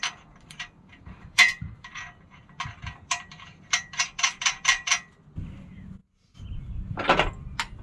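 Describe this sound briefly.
Metal clicks and clinks with a short ringing note as the steel boom of a red 2-ton engine hoist is handled. After a break, a steel lifting chain rattles and clanks against a truck axle as it is wrapped on.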